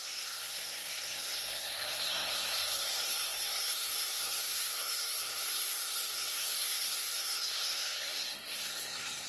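Angle grinder with an 80-grit disc grinding the corners of a cast disc-brake caliper, a steady whine over a rasping grind, taking metal off so the caliper slides freely in its tight bracket. In the last two seconds the grinder is switched off and winds down with a falling whine.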